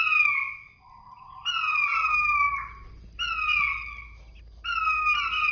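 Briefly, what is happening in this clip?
King quail (blue-breasted quail) lure call.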